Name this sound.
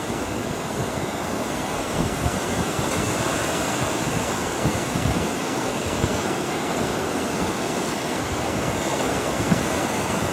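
surf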